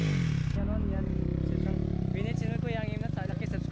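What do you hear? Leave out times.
KTM Duke single-cylinder motorcycle engine catching and being revved in a run of quick throttle blips.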